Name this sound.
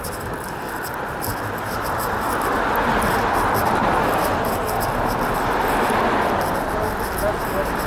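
street ambience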